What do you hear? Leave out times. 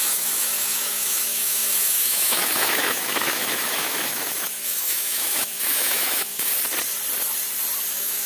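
Cheap plasma cutter cutting through a steel car frame.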